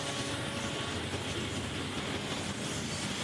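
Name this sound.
freight train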